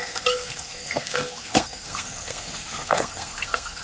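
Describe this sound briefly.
Stones clacking against one another as rocks are set down in a shallow streambed.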